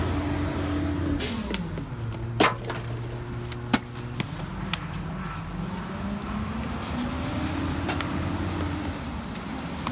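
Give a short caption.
Diesel engine of a Sterling LT7500 rear-loader garbage truck revving up and holding high and steady while the Heil PakMor packer cycles.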